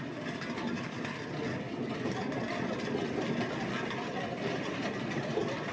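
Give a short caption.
Replica cannons on wooden-spoked carriages rolling over the paved street, a steady rattling rumble from the wheels.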